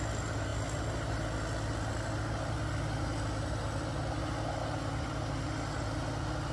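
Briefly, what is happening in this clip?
Rice combine harvester's diesel engine running steadily under load while it cuts and threshes the crop, with the rattle of its cutter and threshing machinery.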